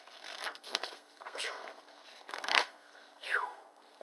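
Thin Bible pages being leafed through by hand: a series of about six short paper rustles and swishes.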